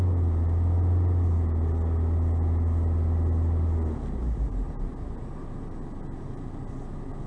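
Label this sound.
car engine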